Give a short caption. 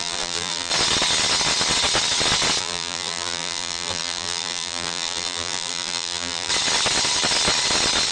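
On-car brake disc lathe running, its cutting tips skimming the faces of the spinning brake disc: a steady metallic cutting noise with a faint steady whine.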